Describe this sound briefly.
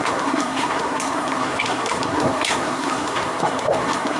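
Kitchen work: dishes and utensils clinking and knocking now and then.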